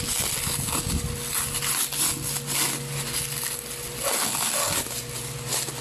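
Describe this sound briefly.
Thin clear plastic wrap and bubble wrap crinkling and crackling as hands peel the plastic off a squeeze tube of facial wash.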